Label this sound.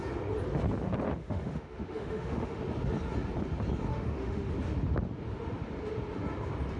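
freight train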